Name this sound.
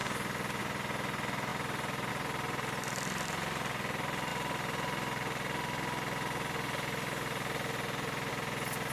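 vehicle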